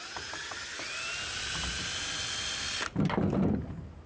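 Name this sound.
cordless drill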